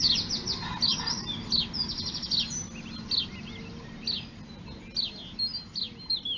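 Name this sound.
songbird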